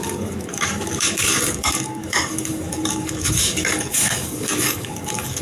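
Boiled potatoes squeezed and mashed by hand in a stainless steel bowl: irregular squishing with sharp, uneven clicks of fingers against the metal bowl.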